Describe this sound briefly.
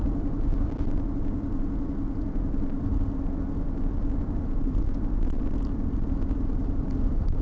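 Steady road and engine noise inside a moving car's cabin: a loud, constant low rumble with an even hum.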